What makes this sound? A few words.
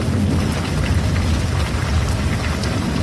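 thunderstorm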